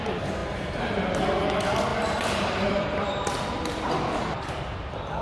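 Badminton rackets striking a shuttlecock: a few sharp pops, the clearest about two seconds in, over indistinct voices in a large hall.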